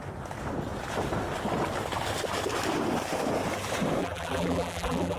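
A Chesapeake Bay Retriever bounding through shallow marsh water on a retrieve: a rapid, irregular run of splashes that grows louder over the first couple of seconds.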